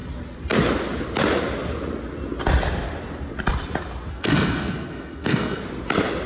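Aerial firework shells bursting: a string of about eight sharp bangs at uneven spacing, some in quick pairs, each followed by a trailing echo.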